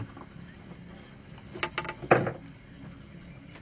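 Fishing boat's engine idling with a steady low hum. A few short knocks and clatters come around two seconds in.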